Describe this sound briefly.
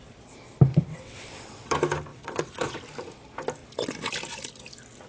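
Hands fishing siphon tubing and transfer gear out of a tub of sanitizer solution.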